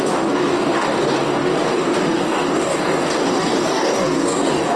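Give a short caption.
Steady running noise heard inside a bus: engine hum and cabin rumble.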